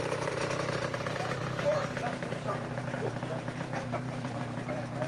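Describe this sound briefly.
A motorcycle engine runs steadily.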